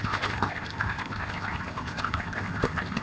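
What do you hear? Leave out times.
Water trickling and lapping steadily, with many small clicks and splashes over a low rumble.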